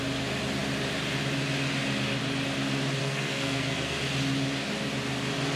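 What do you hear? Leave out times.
Zero-turn riding mower's engine running steadily at mowing speed while the mower cuts grass, a loud unbroken drone with no stops or big changes in pitch.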